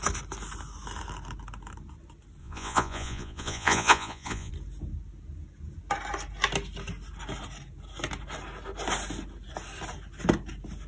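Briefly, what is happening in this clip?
Close-up handling of a cardboard watch box and a paper instruction leaflet: paper and card rustling, scraping and sliding against each other, with irregular sharp taps and clicks.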